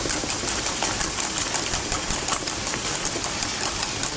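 Wire whisk beating thick mashed-potato pancake batter in a stainless steel bowl, working in egg whites: quick, even strokes clicking against the metal several times a second.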